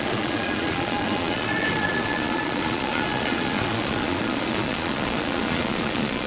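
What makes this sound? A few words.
machinery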